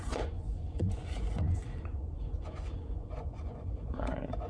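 Hands handling disc cases and packaging: a few sharp plastic clicks in the first two seconds, then soft scraping and rustling.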